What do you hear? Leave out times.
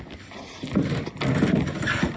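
Footsteps of sandals on a plywood floor: an uneven run of light knocks and shuffles.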